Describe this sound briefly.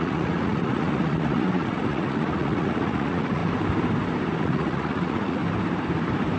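A steady low rumble throughout, with a spatula stirring and scraping onion-tomato masala in a non-stick frying pan over a lit gas burner.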